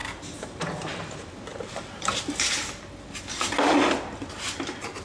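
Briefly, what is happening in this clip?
A Suzuki TL1000R front fork leg being scrubbed in a metal pan of cleaning solvent.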